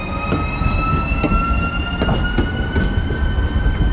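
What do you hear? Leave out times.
Electric train accelerating past on the rails.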